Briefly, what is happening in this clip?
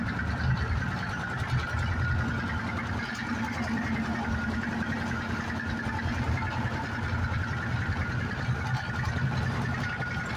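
Changchai diesel engine running steadily on a test run after its governor was repaired, where the governor's balls had jammed and fallen out and kept it from taking fuel.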